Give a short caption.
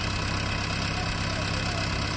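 Farm tractor's diesel engine running steadily while its hydraulic tipping trolley raises the bed and dumps a load of soil.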